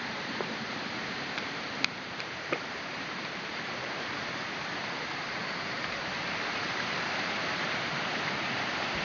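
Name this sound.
waterfall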